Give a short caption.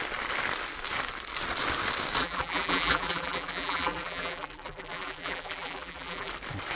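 Clear plastic packaging crinkling and rustling continuously as a bundle of small resealable bags of diamond-painting drills is handled inside its outer plastic bag.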